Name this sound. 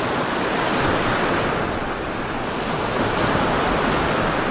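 ocean waves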